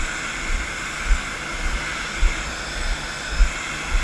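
Steady jet whine and hiss from an Airbus A319 during pushback, with irregular low thumps of wind buffeting the microphone.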